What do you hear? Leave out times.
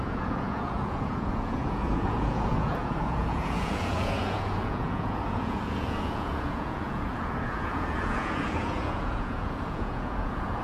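City street traffic: a steady wash of road noise, with cars passing in slow swells.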